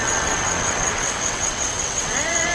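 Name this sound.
insects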